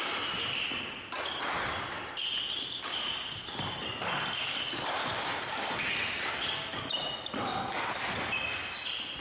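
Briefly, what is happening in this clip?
Badminton rally: repeated sharp racket strikes on the shuttlecock and players' shoes squeaking on the court floor, echoing in a large hall.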